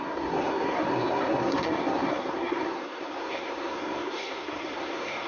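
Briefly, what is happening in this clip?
Three diesel locomotives of a freight train working under throttle as the train approaches, a steady rumble of engines and rolling wheels.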